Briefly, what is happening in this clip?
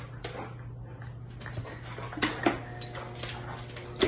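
Two dogs play-fighting on a tiled floor: claws clicking and scrabbling on the tile.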